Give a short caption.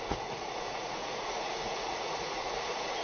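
Passenger train running past on the adjacent track at close range, heard from a moving train: a steady rush of wheels and air with scattered clacks from rail joints.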